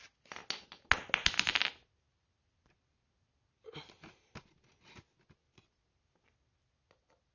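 A small metal part dropped onto a hard surface, clattering through several quick bounces with a high ringing, followed a couple of seconds later by faint handling clicks.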